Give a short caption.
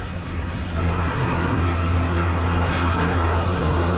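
Chairlift terminal machinery running with a steady low hum.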